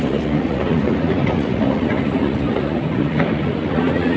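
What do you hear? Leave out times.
Long metro escalator running: a steady mechanical rumble with a low hum and faint clicks. Passengers' voices murmur over it.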